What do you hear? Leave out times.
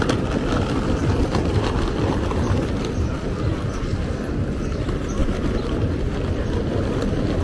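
Steady urban ambience of traffic and people around a pedestrian.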